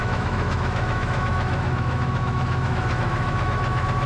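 Ursus C-360 tractor's four-cylinder diesel engine running steadily under load while pulling a plough, with an even, fast low beat.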